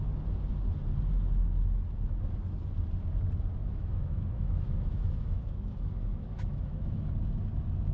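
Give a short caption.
Inside the cabin of a Volkswagen Caddy V van with a 2.0 TDI four-cylinder diesel, driving on a wet road in heavy rain: a steady low rumble of engine and tyres with an even hiss of rain and water spray.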